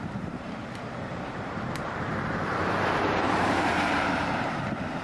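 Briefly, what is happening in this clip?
Outdoor yard noise.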